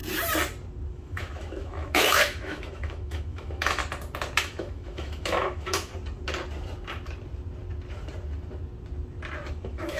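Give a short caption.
Black flexible plastic edging strip being handled and bent by hand.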